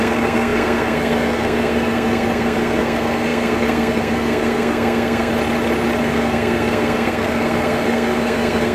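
Steady mechanical hum with one strong low tone, unchanging throughout. A faint tick near the end.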